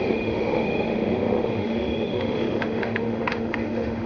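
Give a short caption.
SeaRey amphibious light aircraft's pusher engine and propeller running steadily as the plane taxis on the water.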